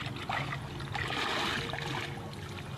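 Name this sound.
wading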